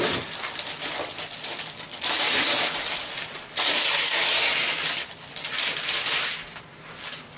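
Gift wrapping paper and tissue paper being torn and crumpled off a present. There is a short burst of tearing about two seconds in and a longer one from about four seconds, with lighter rustling between and after.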